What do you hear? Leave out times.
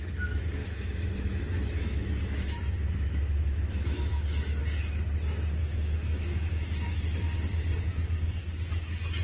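Freight train of covered hopper cars rolling past, wheels squealing and clacking over the rails.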